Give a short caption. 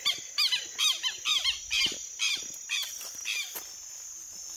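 Steady high-pitched drone of insects.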